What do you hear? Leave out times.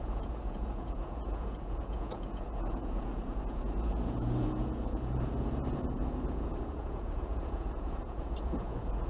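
Car's engine and tyres heard from inside the cabin while driving: a steady low rumble.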